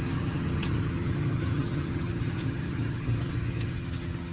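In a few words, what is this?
car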